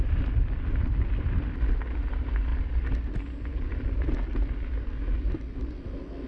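Enduro mountain bike descending at speed: wind buffeting the microphone, tyres crackling over the rough surface and a steady run of small rattles and clicks from the bike, a little quieter near the end.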